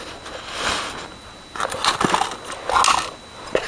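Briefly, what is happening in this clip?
Wiring, circuit boards and metal parts of a 1978 Zenith television chassis being handled: rustling and several sharp clicks and knocks.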